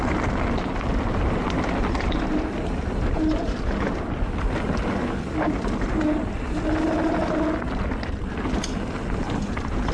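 Calibre Triple B mountain bike's tyres rolling fast over a loose gravel trail, with the rattle and clicks of stones and bike parts and rushing wind. Several short low hooting tones come in over it from the middle onward, the longest lasting about a second.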